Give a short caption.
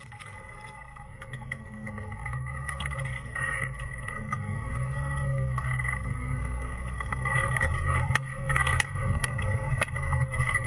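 Four-wheel-drive rig's engine running low and steady as it crawls a rough trail, with a steady high whine over the rumble and frequent knocks and rattles from the body.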